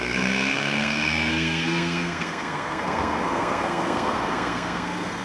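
A car driving by on the street. A steady engine hum gives way after about two seconds to tyre noise, which swells around three to four seconds in and then fades.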